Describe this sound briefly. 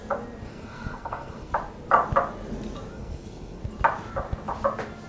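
Irregular light clinks and knocks of a hand against a glass mixing bowl as besan ladoo mixture is worked by hand with ghee, over a faint low hum.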